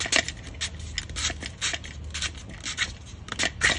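Plastic diesel fuel filter canister being twisted by hand against its housing: a run of faint, irregular clicks and scrapes as it is unscrewed.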